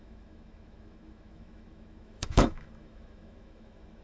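Low steady room hum, broken about two and a half seconds in by one brief, very loud handling noise on the phone's microphone as the phone is moved.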